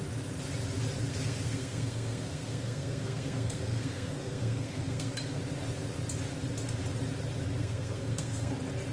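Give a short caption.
Spice paste frying and sizzling in a wok with potatoes and tomatoes as a spatula stirs it, over a steady low hum.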